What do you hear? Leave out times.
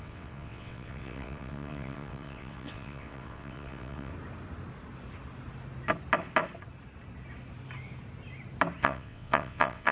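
Claw hammer driving a finishing nail into a wooden board. A few light taps first.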